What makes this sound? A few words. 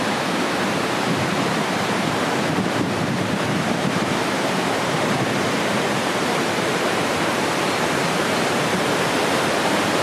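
water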